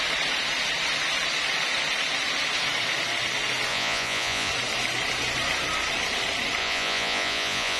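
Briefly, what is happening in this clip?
Sawmill band saw running steadily, its blade sawing lengthwise through a large log.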